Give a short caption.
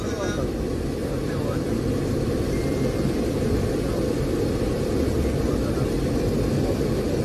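Steady low rumble of vehicle traffic, with indistinct voices.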